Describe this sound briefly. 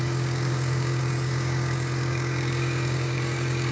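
Metal lathe running, turning a steel bar while the tool takes a cut. It makes a loud, steady hum with a faint high whine from the drive.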